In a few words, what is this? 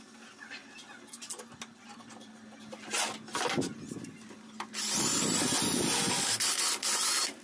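drill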